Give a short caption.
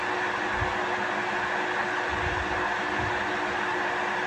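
Steady mechanical hum and hiss of room noise, with a faint, uneven low rumble underneath.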